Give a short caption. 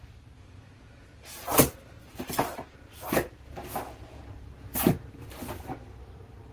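Paperback books being tipped and pulled out of a plastic cart organizer: a series of short knocks and scrapes of books against each other and the plastic bin, about seven over the stretch.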